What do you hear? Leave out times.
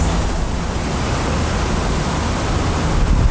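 Delta Boeing 757-232's Pratt & Whitney PW2000-series jet engines passing overhead, heard as a steady, even rumble.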